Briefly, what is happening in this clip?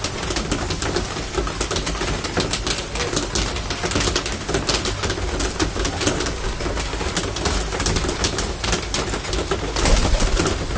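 Rock pigeons cooing while they feed, with many small clicks and taps of beaks pecking food off a hard tiled floor.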